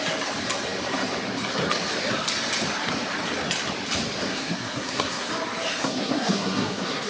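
Ice hockey play heard from rinkside: skates scraping and carving the ice under a steady rink din, with sticks and puck clacking now and then.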